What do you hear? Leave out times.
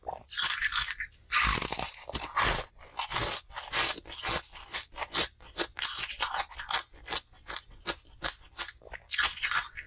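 Close-miked crunching and chewing of ice in the mouth: a dense, continuous run of sharp cracks and crackles as the ice is bitten and ground between the teeth.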